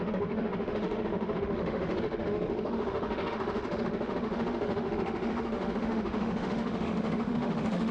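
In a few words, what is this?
steam locomotive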